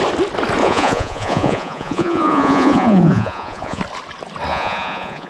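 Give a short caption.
River water splashing and rushing close to the microphone, with handling and clothing rustle.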